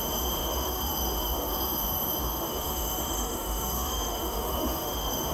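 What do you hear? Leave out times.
A steady insect chorus in tropical forest: several constant high-pitched tones held without a break, over a low rumble.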